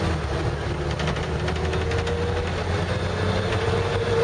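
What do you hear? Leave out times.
1955 Chevrolet 3100 pickup truck driving, heard from inside the cab.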